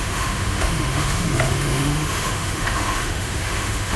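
Ground meat with red lentils frying in a nonstick pan, sizzling steadily as it is stirred with a wooden spoon, with a few light clicks of the spoon.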